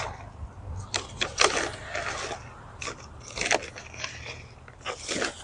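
Irregular crunching and rustling from a plastic bag of granular plant food being handled, with its granules shifting inside, mixed with footsteps on wood-chip mulch.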